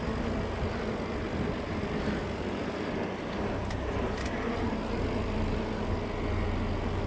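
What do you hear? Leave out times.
Riding noise from a mountain bike on a brick-paved path: steady wind rush and low rumble on the bike-mounted camera's microphone with tyres rolling over the pavers.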